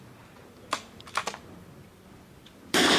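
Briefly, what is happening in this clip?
.22 rimfire smallbore rifle shots in an echoing hall.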